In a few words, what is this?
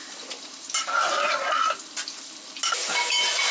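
cooking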